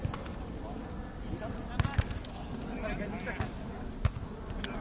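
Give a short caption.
Small-sided football match on artificial grass.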